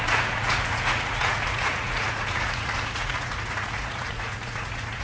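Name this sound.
applause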